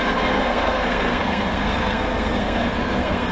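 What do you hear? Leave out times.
Helicopter hovering and descending to land on a helideck, its rotor and engine noise loud and steady throughout.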